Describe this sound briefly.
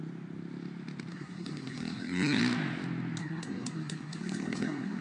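Suzuki RM-Z450 motocross bike's single-cylinder four-stroke engine running as it is ridden, its pitch rising and falling with the throttle.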